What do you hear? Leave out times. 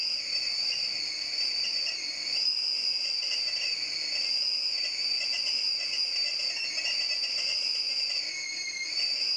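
Glass stovetop whistling kettle whistling at the boil.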